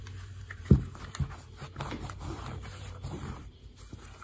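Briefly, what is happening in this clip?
Microfiber cloth rubbing and wiping over a red tail light lens, taking off the excess polishing compound, in a run of faint scrubbing strokes.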